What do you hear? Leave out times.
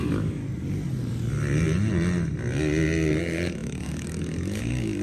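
Dirt bike engines.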